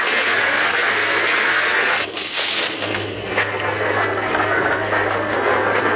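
Road and wind noise from a vehicle driving at speed: a steady rushing that dips a little over two seconds in, after which a low steady hum runs under it.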